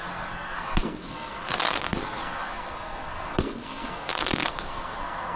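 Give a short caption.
Grand Patriot 'Forbidden Fruit' 500-gram firework cake firing shot after shot.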